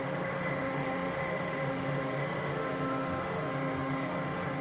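Metal lathe running steadily while a tool bit takes a skimming cut across the worn copper commutator of an electric lawnmower motor's armature.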